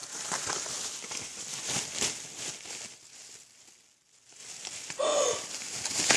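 Plastic packaging rustling and crinkling as a parcel is handled and opened, dropping away briefly about four seconds in. A short pitched sound comes a little after five seconds, followed by more sharp rustles.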